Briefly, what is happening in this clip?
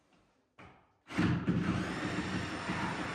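Handheld power tool working, probably on wood: a few short bursts.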